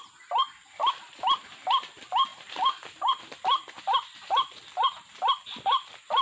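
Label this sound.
waterhen call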